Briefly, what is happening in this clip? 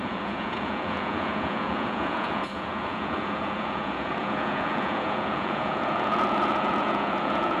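Loaded freight train of tank cars rolling past: a steady, loud rumble and hiss of steel wheels on the rails, with no let-up as car after car goes by.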